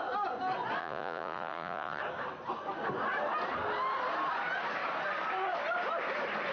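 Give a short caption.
Theatre audience laughing, many voices at once.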